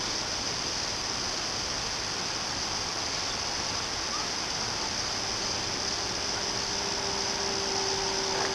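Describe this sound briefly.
Steady high-pitched hiss throughout.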